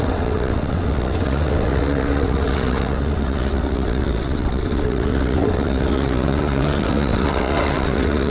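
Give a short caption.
Motorcycle engine heard from the rider's seat, its revs rising and falling again and again through the gears, with wind rumbling on the microphone.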